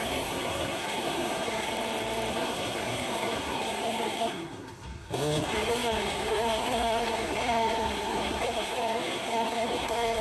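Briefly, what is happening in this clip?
Countertop blender motor running, blending fruit into a smoothie.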